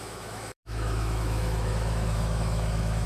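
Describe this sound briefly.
Fish-feed pellet machine running with a steady mechanical drone.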